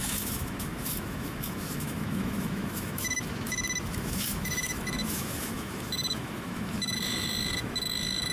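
Metal-detecting pinpointer buzzing at one fixed pitch: a few short beeps from about two and a half seconds in, then a steady buzz from about six and a half seconds in, the sign that it is on a metal target in the dug soil. Loose dirt crumbles and rustles in a gloved hand throughout.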